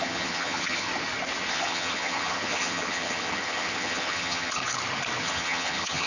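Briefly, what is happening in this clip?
A steady rushing hiss like running water.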